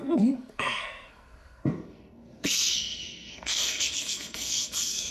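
A man making breathy mouth noises, beatbox-like: a short vocal sound, a puff and a click, then long hissing blasts of breath from about two and a half seconds in.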